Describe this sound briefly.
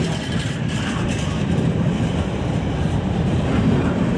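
A freight train of empty flat wagons rolls past with a heavy rumble of wheels on the track.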